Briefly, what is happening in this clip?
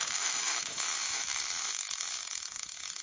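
MIG welder arc crackling on an aluminium tube.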